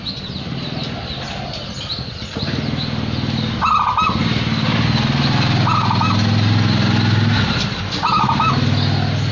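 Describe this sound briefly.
Zebra dove (perkutut) cooing.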